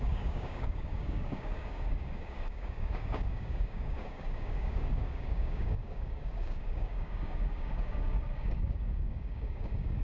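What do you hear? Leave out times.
Diesel-electric multiple unit (DEMU) train running along the line, heard on board: a steady low rumble of wheels on rails and engine with a few sharp clicks.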